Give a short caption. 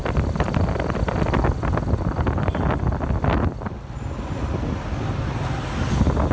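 Wind rushing over the microphone on a moving motorbike in dense scooter traffic, with engines running throughout.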